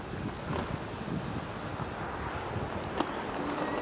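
Steady wind rush and tyre noise from an e-bike rolling along a paved street.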